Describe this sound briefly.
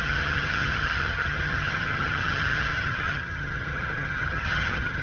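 Dirt bike engine running steadily under way, heard from a helmet camera and largely buried under wind buffeting on the microphone, swelling and easing as the rider speeds up and slows.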